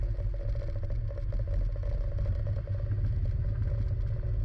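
Ka-52 coaxial-rotor attack helicopter in flight, heard from inside the cockpit: a steady, deep rotor and engine thrum with a faint constant hum above it and a light rattle.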